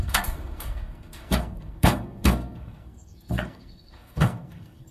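A trailer door being worked at to get it open: a series of about six irregular knocks and bangs, over a low rumble.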